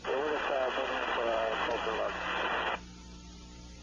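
A short radio transmission: a voice through a narrow, tinny radio channel with hiss, switching on a moment in and cutting off sharply after nearly three seconds.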